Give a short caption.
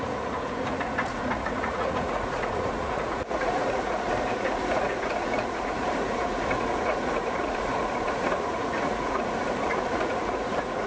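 A horizontal water mill running: the millstones turning with a steady clattering hum.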